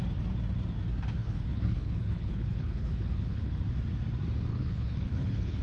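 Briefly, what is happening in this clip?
Motorcycle engines running in a steady low rumble.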